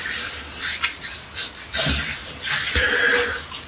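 Hands rubbing over a wet, partly shaved scalp to feel for missed spots: several faint, soft swishes about once a second.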